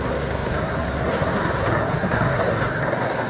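Small motorcycle engines running steadily as motorcycles ride along a waterlogged road.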